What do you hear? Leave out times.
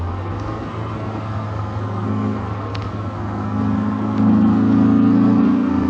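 Opel Kadett C Coupe's 2.0-litre fuel-injected four-cylinder engine and exhaust, heard from inside the cabin while driving. The engine note grows louder in stretches.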